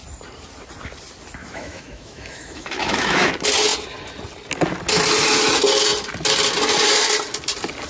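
Zwartbles sheep bleating while feed pellets are poured rattling from a sack into a metal trough, in several bursts from about two and a half seconds in.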